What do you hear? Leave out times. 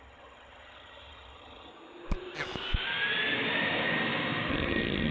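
Learjet 75 business jet landing.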